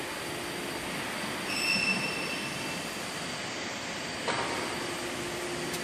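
Factory hall background noise: a steady hiss with a faint low hum, a high-pitched whine coming in for about a second and a half partway through and again near the end, and a single knock about four and a half seconds in.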